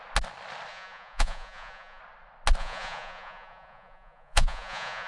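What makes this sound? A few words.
rifle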